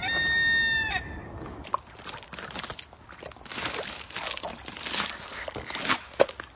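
A rooster crows once, a long, steady call that drops in pitch at the end. Footsteps then crunch on icy, crusted snow, irregular sharp crunches through the rest of the clip.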